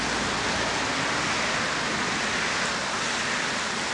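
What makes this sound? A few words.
river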